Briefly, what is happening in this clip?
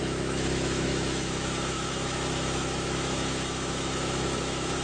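5 HP Tecumseh single-cylinder engine on an MTD 24-inch snowblower running steadily under load while clearing heavy wet snow.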